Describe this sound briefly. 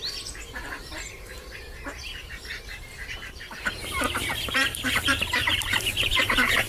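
Ducklings peeping.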